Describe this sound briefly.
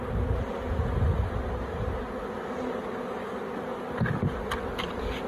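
Honeybees buzzing steadily around an open hive.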